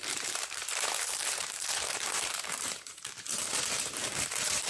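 Paper crinkling and rustling as a thin paper envelope is handled and unfolded, with a brief lull about three seconds in and a louder crackle near the end.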